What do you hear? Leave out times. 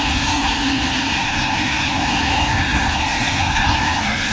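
GEPRC CineLog35 cinewhoop FPV drone's motors and propellers whining steadily in flight, picked up by the GoPro riding on the drone.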